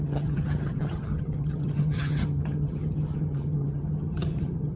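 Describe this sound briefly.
Steady low room hum with scattered small clicks and rustles of handling.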